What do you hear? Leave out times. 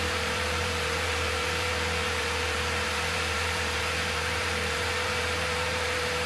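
Marine straddle crane (boat travel lift) engine running steadily as it lowers a boat on its slings, with a steady whine over the engine hum.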